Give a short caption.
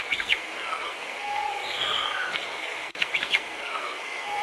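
Looped recording of jungle birdsong: chirps and whistles over a steady high drone.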